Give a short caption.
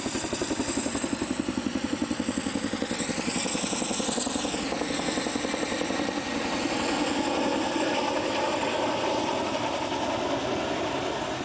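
CH-47 Chinook tandem-rotor helicopter lifting off and climbing away.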